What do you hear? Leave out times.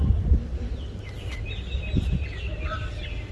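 Whistling.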